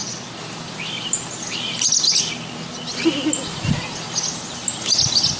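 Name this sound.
purple martin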